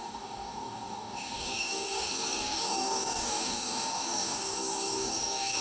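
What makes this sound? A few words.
glass grinder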